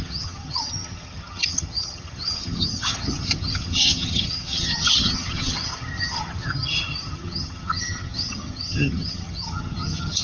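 Young pig-tailed macaque chewing and smacking on a piece of ripe mango, with small wet clicks, while birds chirp in quick short notes all around.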